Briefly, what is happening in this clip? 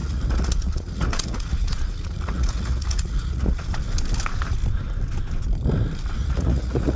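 Wind buffeting a helmet-mounted action camera as a mountain bike descends a dirt trail at speed, with a continuous rumble from the tyres and frequent sharp knocks and rattles from the bike over the rough ground.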